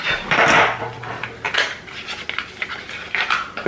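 Skincare product packaging being handled and opened by hand: a series of sharp clicks and taps, with a short crinkling rustle about half a second in.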